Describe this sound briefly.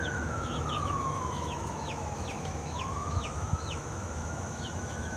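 Young chicks peeping in short high cheeps.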